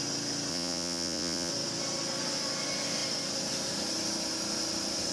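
A motor-driven machine running steadily: a constant hum under a bright hiss that holds unchanged throughout.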